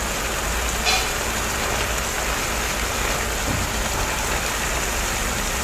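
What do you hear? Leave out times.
Squash and vegetable stew simmering in a stainless steel frying pan, giving a steady fine crackling hiss, with a few faint clicks.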